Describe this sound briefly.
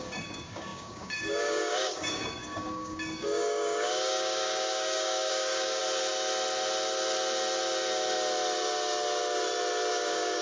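Steam locomotive's chime whistle blowing long, long, short, long, the standard signal for a road grade crossing. Each blast slides up into a chord of several notes with a hiss of steam, and the last long blast is the longest. Between blasts the passenger train can be heard rolling on the rails.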